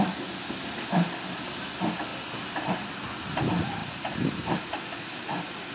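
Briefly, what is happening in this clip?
Steam locomotive pulling away.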